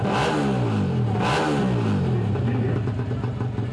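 Four-stroke Yamaha Jupiter MX-based drag bike, staged at the start line, revved hard in two sharp blips, its pitch shooting up and falling back, then dropping to a steady fast idle for the last second.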